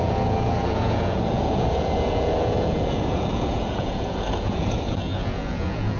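Motorcycle riding at road speed, its engine tone steady for about three seconds and then sinking under heavy wind rumble on the helmet microphone.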